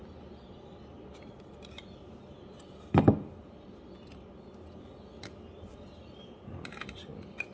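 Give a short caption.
Hands handling cards and hard plastic card holders on a desk.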